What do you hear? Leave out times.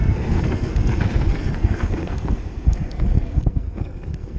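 Mountain bike descending a dirt trail at speed: wind buffeting the camera microphone over the crunch of tyres on loose dirt, with scattered rattles and knocks from the bike over bumps.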